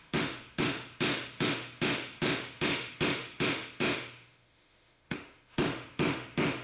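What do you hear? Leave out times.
Mallet blows on a metal rammer, packing a clay bulkhead (end plug) into a cardboard rocket motor tube.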